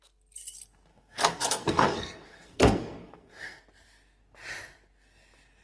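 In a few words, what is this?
keys and door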